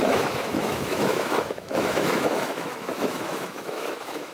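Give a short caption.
A ski pulk sled being towed over snow.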